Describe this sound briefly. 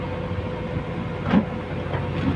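JCB 3DX backhoe loader's diesel engine running steadily under load with a constant whine in its note as the backhoe digs around a tree stump. Three short knocks, from the bucket working the ground, come through it.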